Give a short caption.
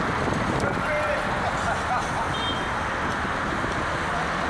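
City street traffic noise.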